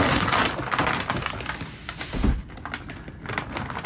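Brown kraft paper wrapping crinkling and rustling as a paper-wrapped suitcase is handled and lifted out of its cardboard box, loudest in the first second or so and fainter after. A dull bump about two and a half seconds in.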